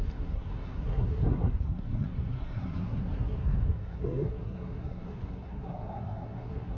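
Wind buffeting the microphone: a loud, rough low rumble that eases a little about halfway through. A few faint, short wavering tones come through it in the second half.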